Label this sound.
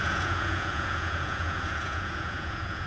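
motorcycle engine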